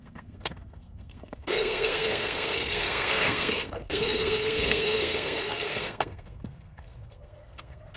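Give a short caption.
Metal hand tools clicking, knocking and scraping against the battery pack's aluminium cooling plates in quick, irregular strokes.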